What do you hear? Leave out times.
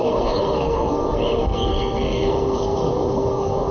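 Male common blackbird (Turdus merula) singing.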